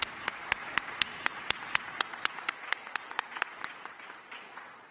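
Congregation applauding, with one person's loud, steady hand claps close by at about four a second. The close claps stop a little before the end and the applause dies away.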